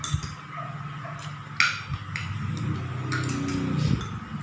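Metal spoons and forks clinking and scraping on plates during a meal: a few sharp clicks, the loudest a little under two seconds in.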